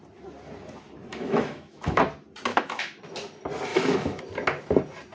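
An LED TV's plastic casing knocking and scraping against a workbench as it is handled and turned over, a series of short thuds and rubbing sounds.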